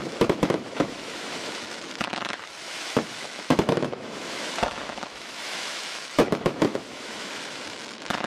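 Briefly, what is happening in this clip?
Fireworks display.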